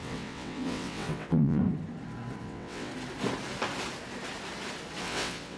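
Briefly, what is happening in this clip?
Plastic knocks and clatters from a white swing-lid waste bin as its lid is taken off and set down and the bin is handled, with the rustle of a plastic bin liner being pulled out.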